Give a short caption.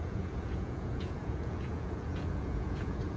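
Steady low rumble from the Asuka II cruise ship's machinery running at berth.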